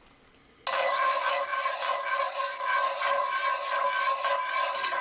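Salsa and chicken stock boiling hard and sizzling in a hot cast-iron skillet while the sauce reduces, stirred with metal tongs. The loud sizzle starts suddenly about a second in.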